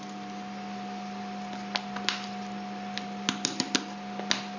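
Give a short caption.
A steady low hum throughout, with clusters of quick sharp clicks and taps from a squeeze bottle of mayonnaise being handled and squeezed over a ceramic bowl.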